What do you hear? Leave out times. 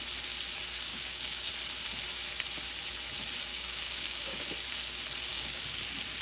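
Sliced white onion frying in melted butter in a nonstick pan, a steady sizzle.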